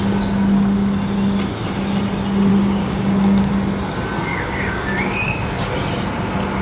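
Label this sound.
bird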